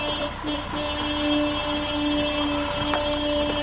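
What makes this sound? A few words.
car horn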